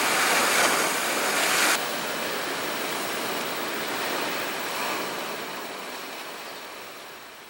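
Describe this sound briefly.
Sea surf breaking and washing over a rocky shore, a steady rush.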